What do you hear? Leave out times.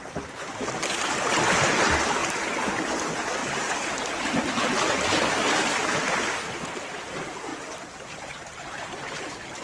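Small sea waves washing among shoreline boulders, with water trickling and sloshing through the gaps between the rocks. The water swells and ebbs in slow surges.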